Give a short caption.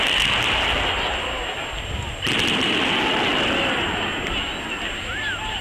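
Aerial fireworks shells bursting in quick succession, a dense continuous wash of bangs and crackle.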